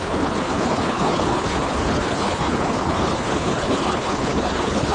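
Steady rush of whitewater rapids pouring over river rocks.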